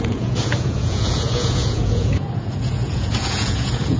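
Thin plastic produce bags crinkling as bagged vegetables are handled and picked up, in two rustling stretches, over a steady low hum.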